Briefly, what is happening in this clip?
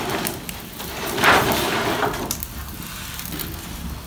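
Dry firewood sticks being shifted and pushed into a wood fire under a large cooking pot: wood scraping and knocking.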